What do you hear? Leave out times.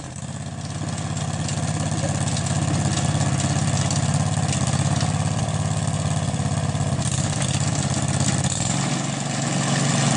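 Rapid Spezial single-axle motor mower running steadily under load while mowing grass.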